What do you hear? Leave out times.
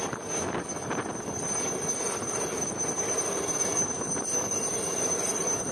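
Helicopter hovering low overhead: a steady rotor and turbine noise with a thin high whine, mixed with surf breaking on rocks.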